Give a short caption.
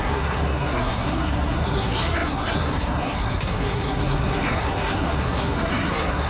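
A chorus of American robins calling and singing as they gather to roost.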